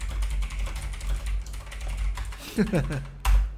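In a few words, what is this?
computer keyboard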